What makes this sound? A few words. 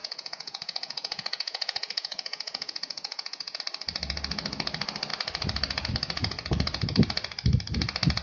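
laser welder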